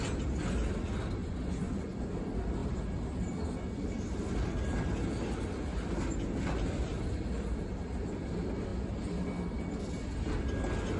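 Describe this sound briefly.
Freight cars of a local trash train rolling past at close range: a steady low rumble with irregular wheel clicks over the rail joints and a faint high wheel squeal now and then.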